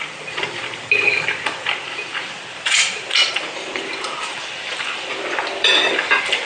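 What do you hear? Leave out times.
Metal fork clinking and scraping against a white ceramic bowl, about six sharp, separate clinks.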